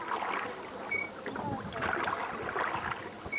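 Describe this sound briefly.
Small rowing boat under way on a lake: irregular knocks and water noise from the oars working in the oarlocks, with a few short high chirps.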